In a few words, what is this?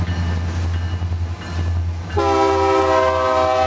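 freight train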